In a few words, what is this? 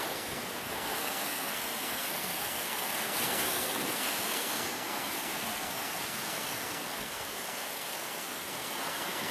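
ocean waves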